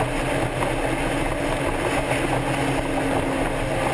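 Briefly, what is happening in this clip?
Stock Mazda Miata's four-cylinder engine running at low revs.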